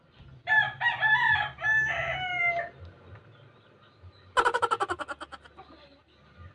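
A rooster crows once, a drawn-out call in several rising and falling parts. About two seconds later comes a loud rapid rattle of clicks that fades out within a second.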